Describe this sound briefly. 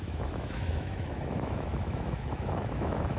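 Motorcycle running along the road, a steady engine rumble with wind buffeting the microphone.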